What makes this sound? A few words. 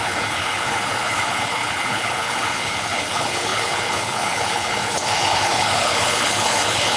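vacuum suction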